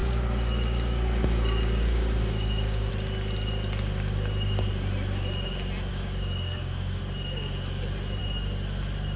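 Engine of a modified 1980s Toyota Land Cruiser Hardtop running steadily with a deep low hum. A short high chirp repeats a little more than once a second over it.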